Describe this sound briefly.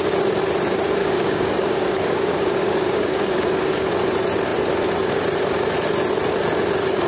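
Jiangdong 8 hp single-cylinder diesel engine running steadily, driving a belt-driven mill that grinds dried coffee beans. The engine and mill make one continuous, even racket that does not change.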